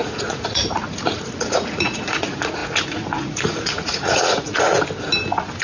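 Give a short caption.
Close-up eating sounds: noodles slurped in repeated short pulls with chewing between them, and chopsticks clinking against the bowl now and then.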